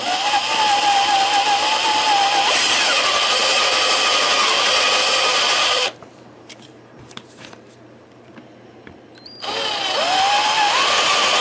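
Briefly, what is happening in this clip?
Electric drill boring shallow holes into the Telecaster's wooden body with a tape-marked bit.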